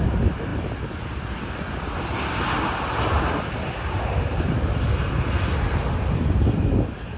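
Lufthansa Airbus A380's four Rolls-Royce Trent 900 jet engines at takeoff thrust as the aircraft accelerates down the runway and rotates: a loud, steady jet noise with wind buffeting the microphone. The low rumble drops off about six and a half seconds in.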